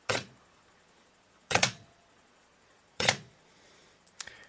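Sharp knocks, about one every second and a half with a quicker pair near the end, as a permanent magnet is swung in and out of the jaws of a Fluke clamp meter and taps against them.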